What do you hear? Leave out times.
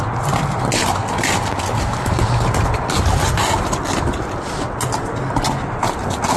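A horse's hooves clopping in irregular steps on icy, packed-snow ground.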